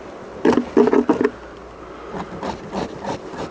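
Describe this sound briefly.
Scraping on the wooden frame tops of a beehive in short irregular strokes, clearing them so the queen excluder can sit flat, with bees buzzing around.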